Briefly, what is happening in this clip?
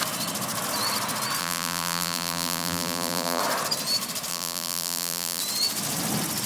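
Small engine of a motorized bicycle fading away into the distance.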